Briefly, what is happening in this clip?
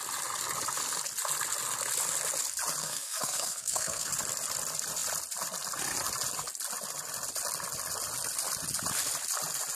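Garden hose spray nozzle running steadily: a constant rush of water jetting out and splashing against a miniature horse and the wire fence.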